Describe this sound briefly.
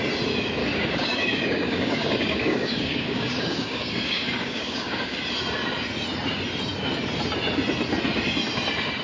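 Double-stack intermodal container cars of a freight train rolling past, a steady rumble with wheels clicking over the rails. Wavering high-pitched wheel squeal runs throughout.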